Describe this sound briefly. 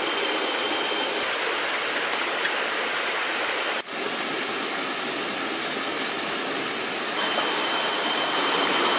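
Shallow rocky stream flowing, a steady rush of running water.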